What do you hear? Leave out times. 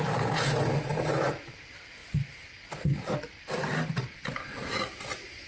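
Tabby cat moving about inside a cardboard box: a few dull knocks against the cardboard and faint scraping and rubbing.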